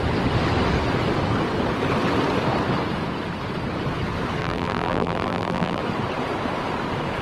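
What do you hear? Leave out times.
Sea surf washing over a rocky reef shelf: a steady rush of foaming water that swells and eases a little.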